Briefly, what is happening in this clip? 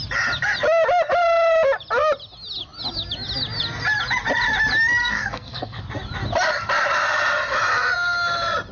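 Gamecocks crowing again and again, with clucking between the crows. Several calls overlap at different pitches.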